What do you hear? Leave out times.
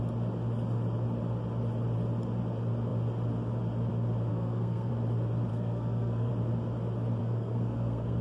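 Steady low hum over an even background hiss, with no distinct events.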